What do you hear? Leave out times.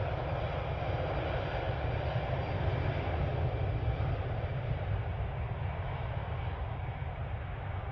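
Airbus A319-112's CFM56 turbofan engines spooling up.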